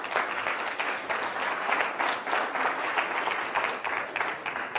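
Audience of several dozen people applauding, many hands clapping at once.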